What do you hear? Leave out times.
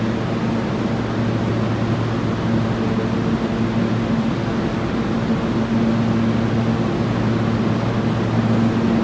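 Steady rushing hum of an R160 subway train standing at the platform, its air-conditioning and auxiliary equipment running, with a low hum that fades and returns now and then.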